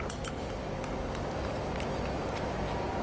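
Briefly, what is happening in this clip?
A silicone spatula scraping and tapping against a glass bowl as sticky beef meatball paste is scraped off it.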